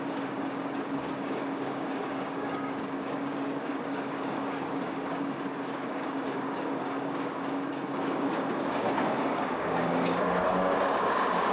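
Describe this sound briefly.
Class 121 diesel railcar's underfloor diesel engine idling at the platform with a steady hum.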